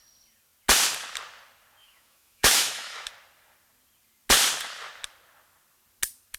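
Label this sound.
revolver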